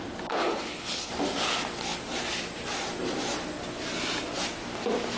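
Handling noise from a leather ankle boot being fitted onto a stockinged foot over a cardboard shoe box: a sharp knock about half a second in, then rubbing and scraping, and two more short knocks near the end.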